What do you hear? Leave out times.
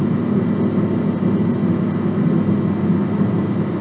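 Steady low hum and hiss from a CRT television playing the silent warning screen of a VHS tape.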